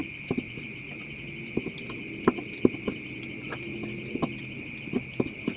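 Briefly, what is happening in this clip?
A kitchen knife tapping and chopping on a wooden cutting board in short, sharp, irregular strokes while slicing mushrooms and dicing meat. A steady high-pitched trill carries on underneath.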